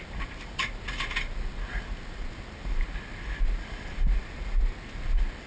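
Footsteps of a person walking, heard as dull low thuds about two a second, starting about two and a half seconds in. Before them come a few light rustles and clicks.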